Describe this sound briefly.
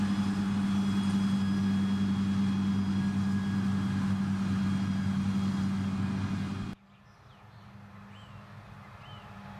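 Krone BiG M 420 self-propelled mower running steadily at working speed while mowing, a loud, even engine hum.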